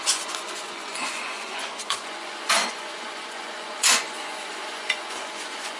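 A few scattered sharp metal clicks and knocks from a welding clamp being handled against steel clamped in a bench vise, with a short scrape about two and a half seconds in and the loudest knock about three and a half seconds in.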